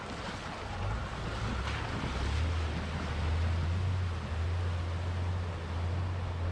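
Rushing river water, with a steady low rumble that sets in about a second in and a short click right at the start.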